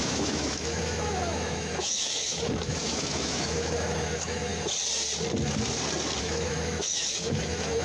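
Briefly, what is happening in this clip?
Komatsu 901XC harvester running steadily with its C93 harvester head at work on an aspen stem.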